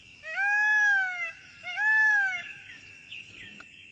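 Two clear animal calls, each about a second long and rising then falling in pitch, over a steady high-pitched insect drone.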